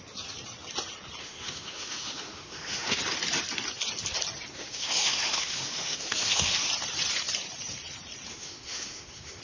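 Rustling and crunching of dry leaves and brush, rising in two louder stretches, about three seconds in and again from about five to seven seconds, with a few faint snaps.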